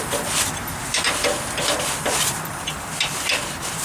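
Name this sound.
wrench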